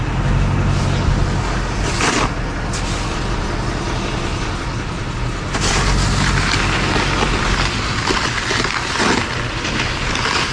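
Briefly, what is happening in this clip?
2009 Ford F-250 pickup's engine running steadily during snow plowing, with several bursts of rushing, hissy noise: two short ones.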